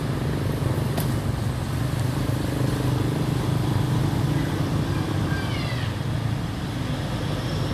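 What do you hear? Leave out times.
Motor vehicle traffic.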